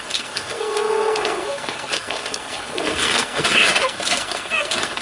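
One low, drawn-out animal call lasting about a second, starting about a second in, followed by faint scuffling.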